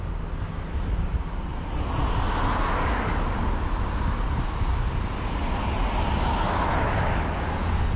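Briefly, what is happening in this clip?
Car driving on a road: a constant low rumble of road and engine noise.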